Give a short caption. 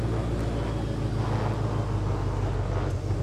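Ford Shelby GT500's supercharged 5.2-litre V8 running as the car moves at low speed, a steady deep exhaust rumble.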